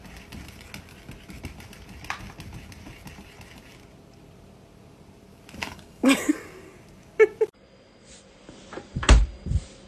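Young kittens mewing: one loud mew about six seconds in and a short one a second later. Near the end come two dull thumps close together, the first the loudest sound of all.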